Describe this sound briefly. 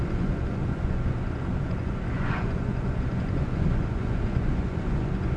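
A car driving steadily along a highway: constant low rumble of tyres on the road and engine hum.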